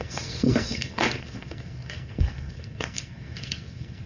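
Packaging and parts of a bike seat being handled: several separate short clicks and knocks, the loudest about a second in, with a dull thump about halfway through.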